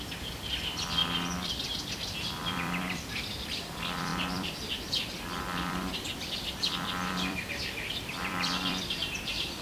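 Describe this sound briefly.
American bullfrog calling.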